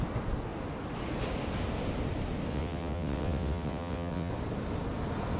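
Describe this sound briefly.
Surf and wind on the microphone.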